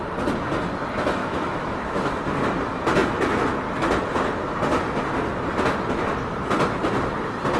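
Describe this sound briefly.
Passenger train running at speed over a bridge, heard from an open coach door: a dense rumble with an irregular clatter of wheels over rail joints.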